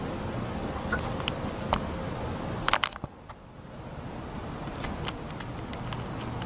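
Steady hiss of a handheld camera's microphone with scattered sharp clicks and taps of handling. A loud cluster of clicks comes about two and a half seconds in, after which the hiss drops out and slowly builds back up.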